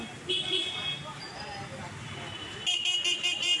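Vehicle horns sounding on a busy street: a short high-pitched toot about half a second in and a longer one near the end, over steady traffic noise.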